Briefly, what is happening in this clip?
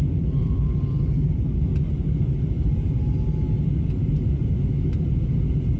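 Steady low rumble of an airliner cabin in flight: jet engine and airflow noise heard from inside the cabin.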